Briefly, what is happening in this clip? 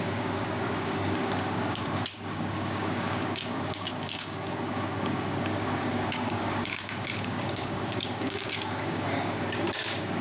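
Kitchen scissors snipping through cooked crab shell, with shell cracking.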